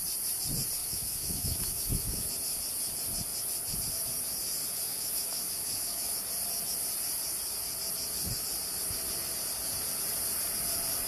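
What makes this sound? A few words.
jet airliner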